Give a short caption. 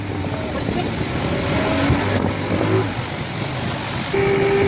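A speedboat's engine runs steadily at cruising speed under a constant rush of wind and water noise. Its note changes abruptly a few times.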